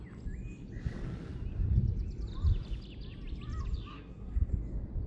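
Small birds chirping and singing in short whistled phrases, over a low, uneven rumble.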